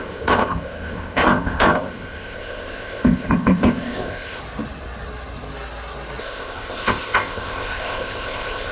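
Kobelko SK200 hydraulic excavator's diesel engine running steadily, broken by sharp clanks and knocks from the bucket and boom as the bucket dumps mud and swings away, with a quick cluster of knocks about three and a half seconds in. The engine grows louder about seven and a half seconds in as the arm goes down to dig.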